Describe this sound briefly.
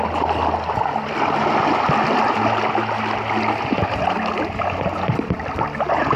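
Sea water sloshing and gurgling against the hull of a small outrigger boat, with scattered light knocks.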